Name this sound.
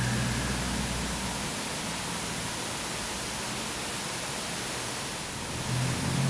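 room tone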